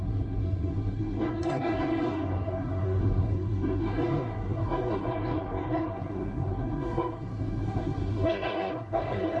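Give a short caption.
Air horn of a pair of GE AC44i diesel-electric locomotives hauling an empty ore train uphill.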